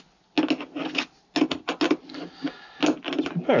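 Metal clicks and clinks from a spanner being worked on a bolt, tightening a battery earth cable, in several short runs.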